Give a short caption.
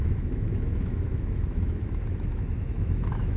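Motorcycle engines running in a slow-moving pack of bikes, picked up by a helmet-mounted camera as a steady heavy low rumble.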